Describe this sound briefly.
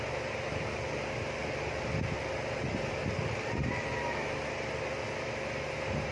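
Steady room noise: an even hiss and hum with one steady tone, like a running fan.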